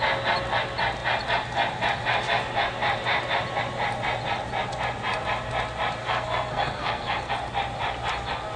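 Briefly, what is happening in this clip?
Sound-equipped model of a D&RGW L-131 2-8-8-2 steam locomotive chuffing in a quick, even rhythm with a hiss, slowly fading as the train runs along the layout.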